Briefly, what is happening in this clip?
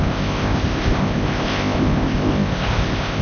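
Strong wind buffeting the microphone over the rush of sea water around a fishing boat offshore, a loud, even noise.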